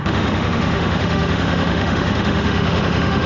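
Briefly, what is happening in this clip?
LAV-25 light armored vehicle's diesel engine, a Detroit Diesel 6V53T two-stroke, idling steadily close by, with a low steady drone.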